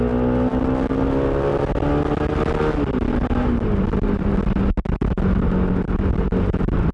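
Motorcycle engine accelerating with a rising pitch, dropping at an upshift about three seconds in, then running steadily at cruising speed. The sound cuts off suddenly near the end.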